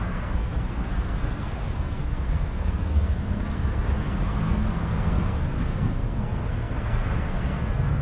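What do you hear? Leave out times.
City street traffic: cars passing, their engine and tyre noise swelling and fading over a steady low rumble.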